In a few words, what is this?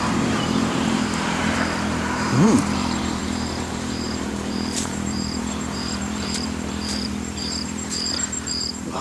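insect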